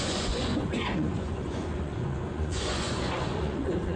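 A man breathing in from a helium-filled rubber balloon held to his mouth: short breathy draws at the start, about a second in and again near the three-second mark.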